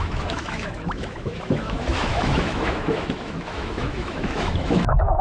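Seawater sloshing and splashing around a camera held at the surface, with wind on the microphone. About four and a half seconds in, the camera goes under and the sound turns suddenly muffled and dull, the splashing heard from underwater.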